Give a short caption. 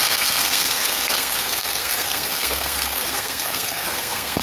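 Masala-coated fish pieces frying in hot oil in a steel kadai.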